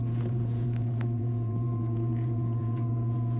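Steady electric hum inside an S-Train carriage: a low drone with several constant higher tones above it and faint scattered ticks and rattles.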